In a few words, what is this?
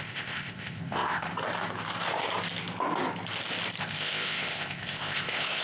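paper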